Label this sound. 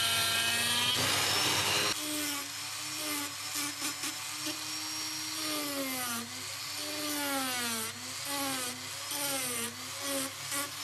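rotary tool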